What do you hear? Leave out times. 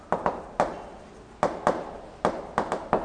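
Chalk tapping and scratching on a chalkboard while a word is written: an uneven run of about a dozen sharp taps.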